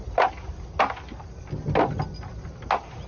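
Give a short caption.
Hard plastic knocks and clatters as plastic levelling ramps and the van's rear storage box are handled and packed away.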